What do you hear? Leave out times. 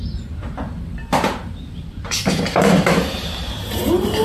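Scattered knocks and clatter of tools and clay-wet hands on a potter's wheel head and plastic splash pan during clean-up.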